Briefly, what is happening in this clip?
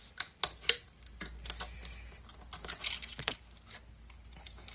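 Hard 3D-printed plastic parts clicking, snapping and knocking together as snap-in pieces are pressed into a frame, with plastic sliding and tapping on a wooden tabletop.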